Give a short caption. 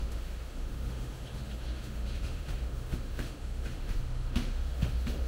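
Small birds chirping faintly in short, high, scattered notes over a steady low rumble.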